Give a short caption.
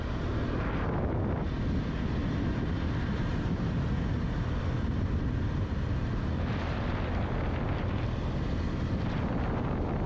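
Heavy wind rush on the microphone over a Bajaj Pulsar 200NS's single-cylinder engine running at a steady cruise. A few brief whooshes come from oncoming cars passing.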